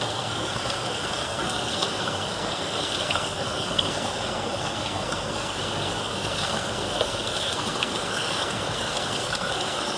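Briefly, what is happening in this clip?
Tap water running steadily from a faucet over a plucked, gutted poultry carcass and splashing into a stainless steel sink as the bird is rinsed by hand.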